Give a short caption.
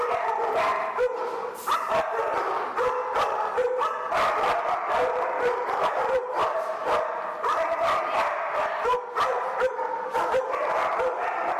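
Many dogs barking loudly at once while they play, a constant din of overlapping barks with sharp single barks cutting through.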